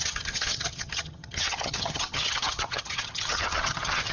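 Crinkling of a trading-card pack wrapper as it is opened, in two stretches with a brief pause a little under one and a half seconds in.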